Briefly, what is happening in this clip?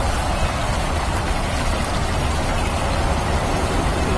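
Small river running steadily over its bed, an even, unbroken rush of flowing water.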